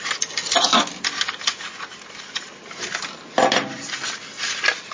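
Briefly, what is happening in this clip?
Irregular clicks and clatter of a 1:24 scale model Audi R8 being handled and taken apart by hand: small metal and plastic parts knocking together and being set down on the table.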